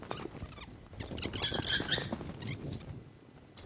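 Aluminium extension ladder sliding back over a fire engine's roof rack: a run of knocks and rattles, with a louder metal scrape about one and a half seconds in.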